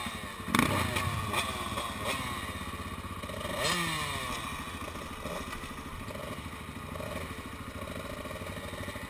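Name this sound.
motorcycle engine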